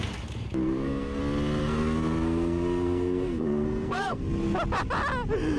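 Supermoto motorcycle engine: a rough stretch of engine noise, then a steady climb in revs as the bike accelerates, followed by short quick rises and falls in revs, like throttle blips, from about three and a half seconds in.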